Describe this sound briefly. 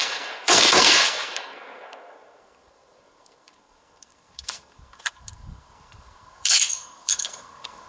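An M4-style AR-15 rifle fired about fifteen times in quick, uneven succession, each shot trailing off in a short echo. A few light metallic clicks and clanks follow as the rifle is handled.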